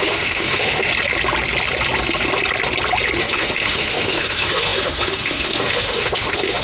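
Steady, faint trickle of running water in a small backyard fish pond.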